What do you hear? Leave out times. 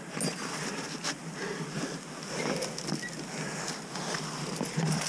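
Climbing gear, a rack of cams and carabiners on a harness, clinking and knocking against itself and the granite, with clothing scuffing on the rock as a climber moves up. The clicks and knocks come scattered, about half a dozen of them.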